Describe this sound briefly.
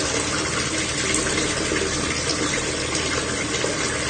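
Spring water pouring in a steady stream from a pipe outlet in a concrete wall and falling onto stones below.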